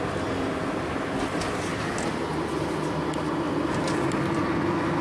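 A car driving, heard from inside its cabin: steady engine and road noise, growing a little louder toward the end.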